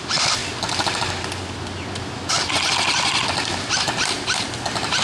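Airsoft electric guns (AEGs) firing in bursts of rapid clicking. There are a few short bursts, then a longer full-auto string of about a second, starting about two and a half seconds in, then more quick bursts near the end.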